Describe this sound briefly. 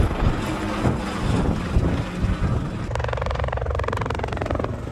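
CH-77 Ranabot ultralight helicopter in flight: its rotor chop and engine.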